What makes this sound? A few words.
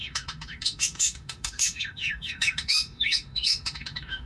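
budgie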